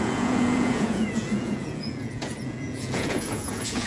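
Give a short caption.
Natural-gas Autocar ACX garbage truck with an Amrep automated side loader, its engine running steadily.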